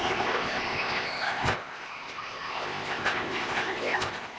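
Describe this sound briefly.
Mine-train roller coaster cars running along their track through a dark section of the ride, a steady rattle and rumble with short squeals.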